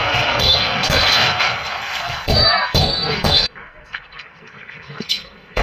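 Hammer striking steel rods on an anvil block: about five sharp metallic clangs, several with a high ringing tone. About three and a half seconds in it goes quieter, with only faint clinks, then two quick metal knocks near the end.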